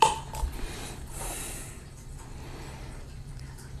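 A plastic flip-top cap on a creamer bottle clicks open once, followed by a short soft hiss and faint handling sounds as the creamer is poured into a mug.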